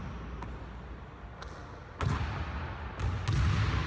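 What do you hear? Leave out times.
Basketballs bouncing on a hardwood gym floor: sharp thuds at irregular spacing that ring out in a large hall. There are a few short high squeaks and several longer noisy stretches between the bounces.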